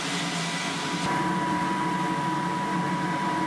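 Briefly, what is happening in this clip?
Drum coffee roaster running: a steady mechanical hum with the rushing, scraping noise of coffee beans tumbling and being stirred round the cooling tray.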